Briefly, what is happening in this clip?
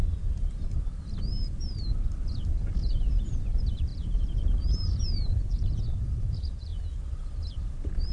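Open-grassland ambience: a steady low rumble, with small birds calling over it throughout in short chirps, quick downward whistles and rapid ticking trills.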